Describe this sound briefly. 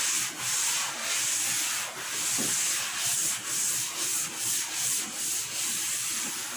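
Chalkboard duster wiping chalk off a blackboard.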